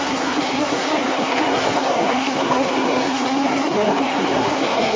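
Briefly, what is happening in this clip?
CC 201 diesel-electric locomotive approaching, its sound growing steadily louder.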